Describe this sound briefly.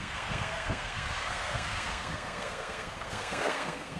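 Small waves washing up and draining back on a sandy shore.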